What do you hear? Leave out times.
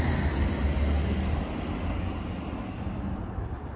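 A car driving over the level crossing and past close by.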